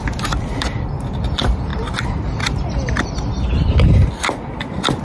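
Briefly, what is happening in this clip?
Hoof knife paring the sole of a horse's hind hoof: a run of sharp, crisp cuts at irregular intervals, as the sole is pared down to open a hoof abscess.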